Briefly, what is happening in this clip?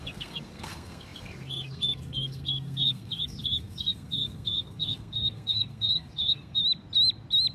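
Duckling peeping.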